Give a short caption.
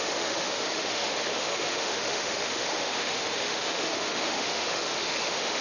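Tall waterfall pouring into its plunge pool and river: a steady, even rush of falling water.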